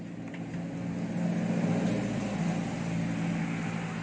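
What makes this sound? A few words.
vehicle engine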